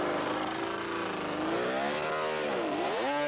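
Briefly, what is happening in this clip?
Racing motorcycle engine on the track.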